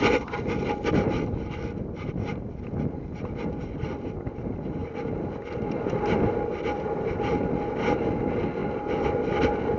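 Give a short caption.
A horse cantering across turf, heard from the rider's helmet camera. Wind noise runs throughout, with irregular thuds and clicks from the hoofbeats and tack and a steady hum.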